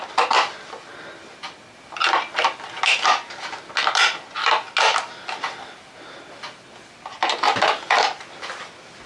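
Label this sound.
handling clatter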